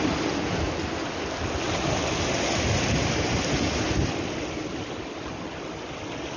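Wind buffeting the microphone over the wash of sea water, with heavy low gusts that ease off about four seconds in.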